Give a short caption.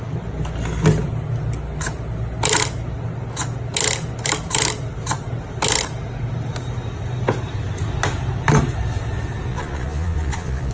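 Sharp clicks and short beeps from the buttons of a pistol-grip RC transmitter being pressed, at irregular intervals, over a steady low hum.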